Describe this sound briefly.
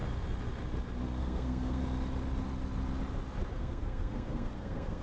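BMW R 1250 GS boxer-twin engine running at highway speed, around 100 km/h, under steady wind rush. The engine note swells and climbs briefly several times as the throttle opens.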